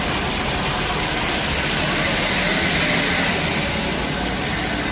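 Diesel engine of a large intercity coach running at low revs as the bus edges forward, a steady low rumble mixed with street traffic.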